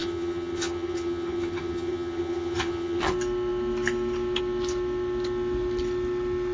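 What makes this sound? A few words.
electrical hum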